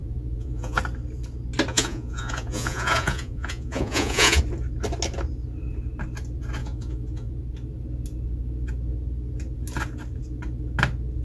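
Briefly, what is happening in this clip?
Scattered light clicks and taps as a circuit board and soldering iron are handled on a workbench.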